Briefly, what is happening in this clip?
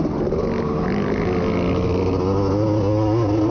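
Honda ATC250R's two-stroke single-cylinder engine racing, its pitch climbing and falling over and over as the throttle is opened through the gears and backed off.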